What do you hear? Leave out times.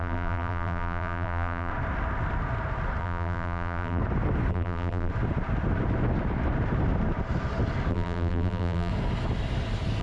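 Wind rushing over a racing bicycle's onboard camera microphone at about 25–30 mph, mixed with steady tyre and drivetrain noise on the asphalt.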